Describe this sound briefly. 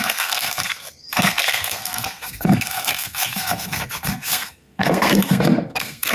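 Baking paper crinkling and rustling as it is pressed and folded by hand into a metal cake tin, in uneven spells of crackling with a few brief pauses.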